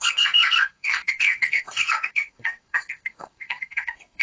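Two-week-old broiler chicks peeping: a dense run of loud, high peeps for the first two seconds or so, then thinning to scattered short peeps.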